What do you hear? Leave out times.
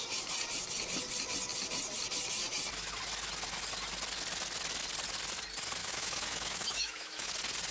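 Rusty yanagiba (single-bevel sashimi knife) blade being pushed back and forth on a wet whetstone to sharpen its front bevel.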